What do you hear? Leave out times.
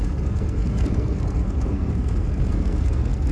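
Car driving on city streets: a steady low rumble of road and engine noise.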